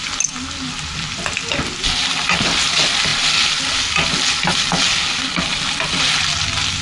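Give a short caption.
Minced meat sizzling in a nonstick frying pan as it is stir-fried with a wooden spatula, with frequent clicks and scrapes of the spatula against the pan.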